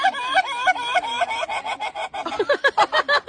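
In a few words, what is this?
rooster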